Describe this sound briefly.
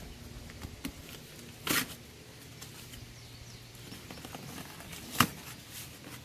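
Cardboard box being opened by hand: flaps pulled and torn open, with cardboard scraping and rustling and scattered knocks.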